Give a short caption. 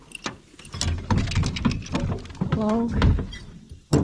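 Clicks and rustling from a small fish and tackle being handled over the side of a boat.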